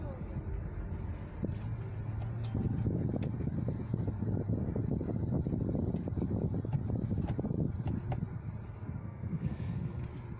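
A car driving, heard from inside the cabin: a steady low hum under uneven road rumble, which eases off a little near the end.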